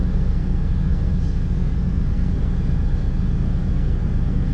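Mercedes-Benz city bus's engine idling with a steady low rumble, heard from inside the cabin at the front, while the bus stands still.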